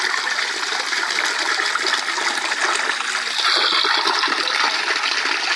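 Steady rush of running water at a camel watering point, briefly louder about four seconds in.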